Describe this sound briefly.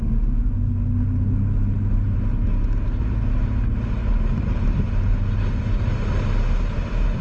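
A car driving along a road: a steady low rumble of engine and road noise.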